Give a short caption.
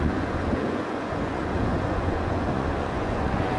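Steady rumble of a widebody twin-jet airliner on final approach, heard from a distance under wind noise on the microphone.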